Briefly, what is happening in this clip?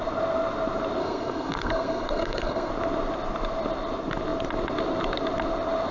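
Bicycle ride heard from a helmet-mounted action camera: a steady rush of wind and tyres on a wet paved path, with a faint steady whine. Several sharp clicks and knocks as the taped-on camera mount is jolted over bumps.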